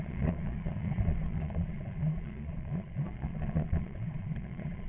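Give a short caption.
Off-road vehicle's engine running at low speed, heard through a hood-mounted camera, as it crawls over rocks, with knocks and rattles from the rough ground.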